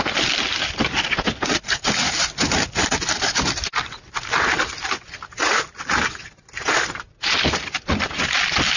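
Old PVC cooling-tower fill, clogged with dust and hard-water scale, being pried loose with a metal bar and pulled out by hand: a run of irregular crunching, crackling and scraping of plastic.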